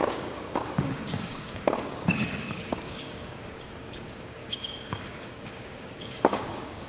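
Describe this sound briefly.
Tennis doubles rally on an indoor hard court: sharp racquet-on-ball strikes several times, with short high squeaks of shoes on the court between them.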